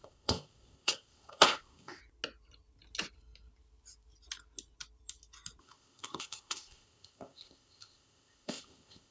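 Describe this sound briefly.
Scattered small clicks and taps of metal and plastic pry tools on a tablet's circuit board and frame as the connector latches are flipped up, a few of them sharper and louder, over a faint steady hum.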